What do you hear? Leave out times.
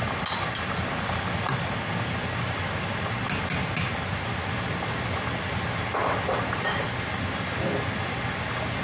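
A metal slotted spoon clicks and knocks against a ceramic bowl and a stainless-steel pot rim as green peas are scooped into the pot, about eight sharp, irregular knocks. Under them runs the steady low bubbling of the simmering stew.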